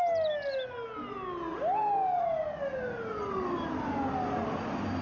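Fire truck siren wailing: the pitch falls slowly, jumps back up about one and a half seconds in, and falls slowly again, with street noise underneath.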